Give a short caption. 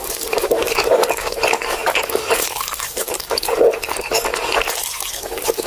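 Close-miked slurping and chewing of black bean ramen noodles (jjajangmyeon).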